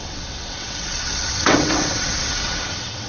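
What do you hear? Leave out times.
Raw bratwurst meat on mini tortillas sizzling on a hot gas grill's griddle plate: a steady high hiss, swelling slightly.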